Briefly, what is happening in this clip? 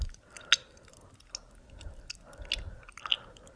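Close-miked ASMR mouth sounds: a dense run of irregular mouth clicks, like chewing.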